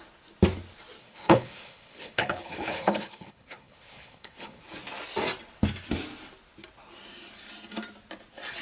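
Pencil scratching along a steel ruler and square as cut lines are marked on a plywood box, with a few sharp knocks of wood and metal as the box is turned over and the ruler is set down.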